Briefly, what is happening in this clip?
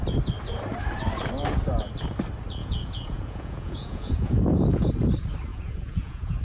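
Stacks of 2½-inch fire hose rustling and shifting as they are pulled from a fire engine's hose bed and shouldered.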